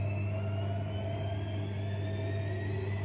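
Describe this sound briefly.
AEG Lavamat front-loading washing machine speeding its drum up to spin, the motor's whine rising slowly and steadily in pitch over a steady low hum.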